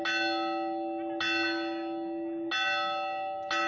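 Hermitage bell rung by pulling its rope from below: four strikes, a little over a second apart, each clang ringing on under the next.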